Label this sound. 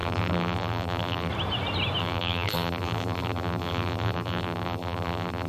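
disc golf basket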